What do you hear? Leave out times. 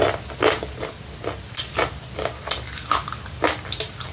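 Slate pencil being bitten and chewed close to the microphone: sharp, dry crunches coming in quick clusters, with a few sparser pauses.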